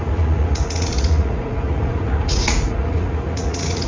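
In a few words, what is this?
crimping tool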